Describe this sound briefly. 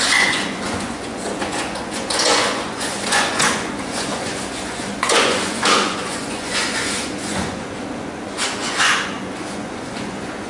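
Cardboard packaging being handled and opened by hand: a series of short scrapes and rustles as the box's flaps and handle are pulled.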